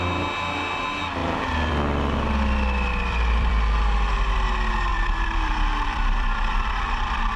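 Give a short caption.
Arrma Typhon 6S electric RC buggy heard from its onboard camera at speed.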